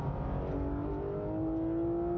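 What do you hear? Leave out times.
Porsche GT3's naturally aspirated flat-six accelerating hard through the gears, its note climbing and dropping sharply at each upshift.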